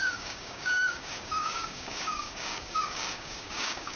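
Four-week-old Airedale terrier puppies giving about five short, faint, high squeaks in the first three seconds, followed by a couple of small clicks near the end.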